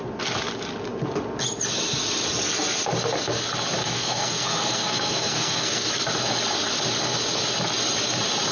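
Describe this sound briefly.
Plastic cranberry bag being snipped open with scissors and crinkled as fresh cranberries are emptied into a plastic colander in a stainless steel sink.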